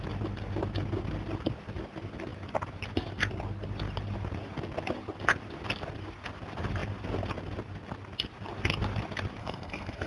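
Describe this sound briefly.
Close-miked mukbang eating: a person chewing and biting rice, spicy fish and raw vegetables, with wet mouth clicks and smacks.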